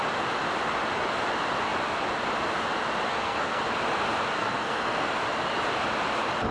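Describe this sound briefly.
Onboard sound of a SkyHunter FPV plane in flight.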